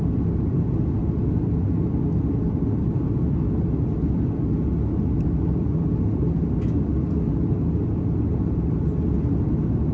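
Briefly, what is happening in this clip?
Steady low rumble of an Airbus A330's engines and airflow, heard from inside the passenger cabin.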